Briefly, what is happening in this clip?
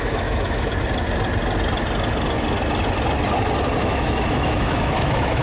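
Heritage diesel train engine running loud and steady.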